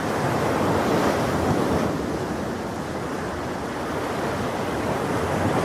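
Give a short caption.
Ocean surf washing ashore in slow surges, with wind.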